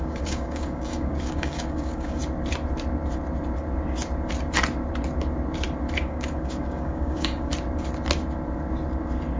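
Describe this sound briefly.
A tarot deck being shuffled by hand: a quiet run of soft, irregular card clicks throughout, over a steady low hum.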